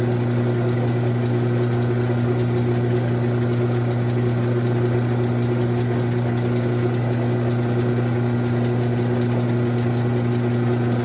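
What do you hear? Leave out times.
Grizzly G9972Z lathe running steadily with its chuck spinning: a constant motor and gear hum that holds one pitch throughout.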